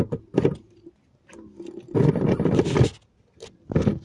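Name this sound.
hub motor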